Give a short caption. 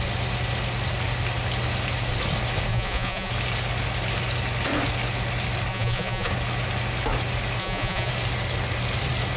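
Steady frying sizzle from cabbage leaves hitting a hot pot of bacon fat, over a constant low hum. A few soft knocks as more leaves are dropped in and handled.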